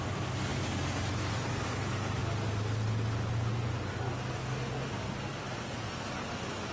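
Diesel city buses moving through a bus interchange: a low engine rumble with traffic noise, which fades about five or five and a half seconds in.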